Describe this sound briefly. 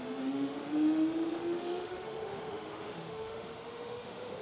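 Keihan 8000 series electric train pulling away: the motor whine rises steadily in pitch as it accelerates, with a few clacks of wheels over rail joints, the sound fading as the train recedes.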